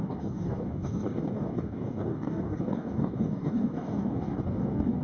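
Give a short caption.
Passenger train running along the line, heard from an open carriage window: a steady rumble of wheels on rail.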